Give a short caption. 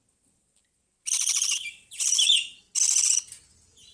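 Budgerigars calling: a couple of short chirps.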